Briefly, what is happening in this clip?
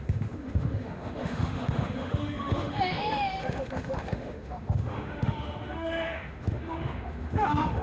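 A football being kicked and bouncing on an artificial-turf pitch, heard as a string of sharp thuds.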